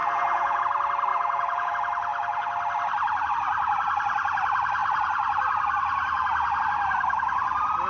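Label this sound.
police siren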